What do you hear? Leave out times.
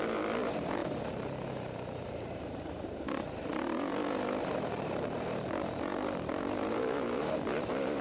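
KTM 450 XC-F dirt bike's single-cylinder four-stroke engine revving up and down as it is ridden hard around the track.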